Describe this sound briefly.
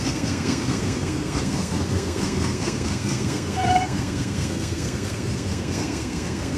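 Loaded coal hopper cars of a long freight train rolling steadily past, wheels on rail making a constant low rumble.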